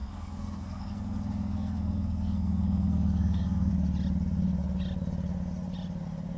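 A steady low motor hum that grows louder toward the middle and then fades, with a few faint short chirps above it.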